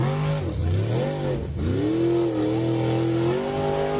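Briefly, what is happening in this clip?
Formula offroad buggy's engine revving hard.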